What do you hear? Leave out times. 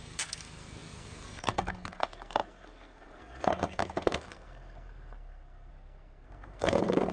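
A car tyre rolling slowly over a string of objects (plastic cups and bowls of liquid, a plastic toy, jelly) and crushing them, in several separate bouts of cracking and crunching, with the car's engine humming low underneath.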